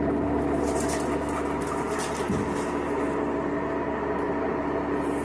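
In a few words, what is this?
machine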